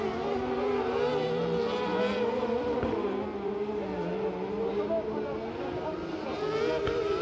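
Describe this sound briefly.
Kart cross buggy engines running at race speed, their pitch rising and falling continuously as the karts accelerate and lift around the dirt track.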